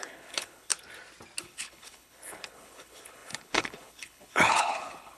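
Scattered small clicks and knocks of pliers and metal parts as a gloved hand works the carburetor and its linkage off a lawnmower's Honda engine, with a sharper knock nearly three and a half seconds in. About a second later comes a short grunt of effort.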